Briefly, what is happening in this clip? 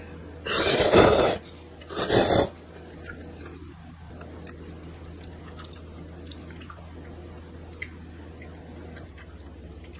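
A person slurping spicy beef-brisket ramen noodles.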